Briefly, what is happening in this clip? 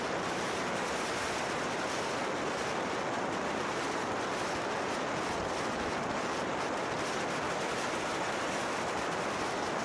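Steady rush of wind over the microphone on a moving motorcycle, with engine and road noise blended into an even roar and no separate engine note standing out.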